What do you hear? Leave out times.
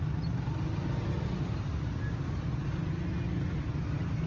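Steady running noise of a motorcycle on the road, a constant low rumble with no letup or change in speed.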